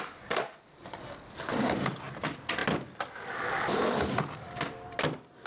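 Skateboard wheels rolling on concrete, broken by several sharp clacks of the wooden deck as heelflips are popped and landed.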